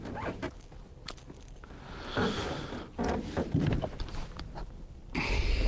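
Handling noises as a largemouth bass is lifted out of the water into a fishing boat: scattered knocks and scrapes, with a heavier thump about three and a half seconds in. A rushing noise with a low rumble comes near the end.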